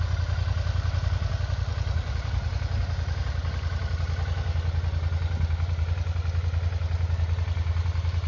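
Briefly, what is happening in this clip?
Suzuki SV650S's 645 cc V-twin engine idling steadily with an even, low pulsing note.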